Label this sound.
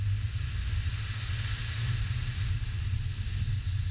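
rally car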